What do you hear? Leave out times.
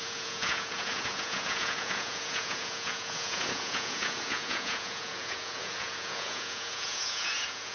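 Vacuum cleaner running through a metal wand, its airflow a steady hiss, sucking small balls off a hardwood floor.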